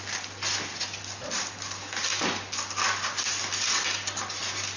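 Foam board rubbing and scraping as a foam nose section is pushed into a tight slot in the model plane's fuselage: a string of small, uneven clicks and scrapes.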